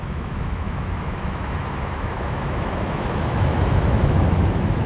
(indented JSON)
{
  "title": "Hualien City, Taiwan - at the seaside",
  "date": "2016-12-14 16:05:00",
  "description": "Waves sound, at the seaside, Distance from the waves\nZoom H2n MS+XY +Spatial Audio",
  "latitude": "23.98",
  "longitude": "121.62",
  "altitude": "9",
  "timezone": "GMT+1"
}